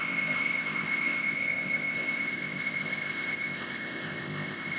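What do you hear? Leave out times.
Turbomeca jet turbine in a Daihatsu Mira jet car running, with a loud steady high whine over a deep roar.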